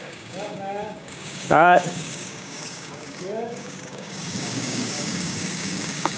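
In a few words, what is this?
rappel rope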